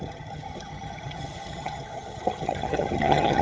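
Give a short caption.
Scuba diver breathing through a regulator underwater.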